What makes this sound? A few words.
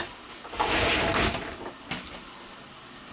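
sliding door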